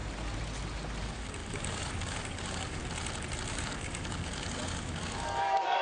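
Steady outdoor ambience: a low rumble of wind on the microphone under indistinct crowd voices.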